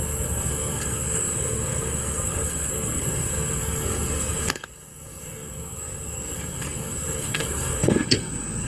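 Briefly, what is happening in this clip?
Insects buzzing in a steady high drone.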